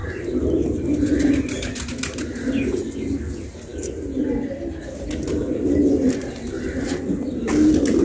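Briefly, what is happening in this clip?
Domestic pigeons cooing, a faint, low rolling murmur that keeps going.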